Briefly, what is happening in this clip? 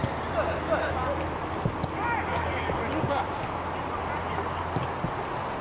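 Players' shouts and calls on a football pitch during play, over a steady low hum.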